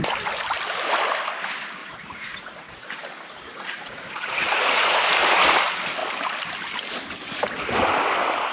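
Small waves washing onto a sandy shore, a soft hiss that swells twice, about four and a half seconds in and again near the end.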